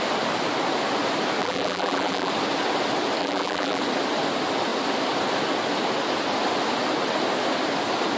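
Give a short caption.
Himalayan river water rushing in a steady, unbroken stream.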